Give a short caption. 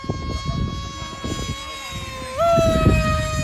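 Electric pusher-prop motor of an FMS Flash 850mm RC jet in flight.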